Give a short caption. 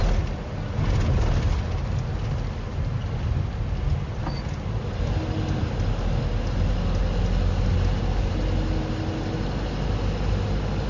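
School bus engine and road noise heard from inside the cab, a steady low rumble.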